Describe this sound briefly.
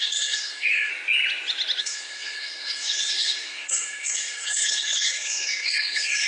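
Several songbirds singing and calling over one another: clear whistles, down-slurred notes and quick trills, overlapping with no let-up.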